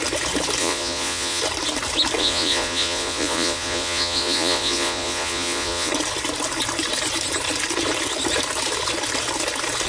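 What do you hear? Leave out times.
Finches chirping over a steady trickle of water.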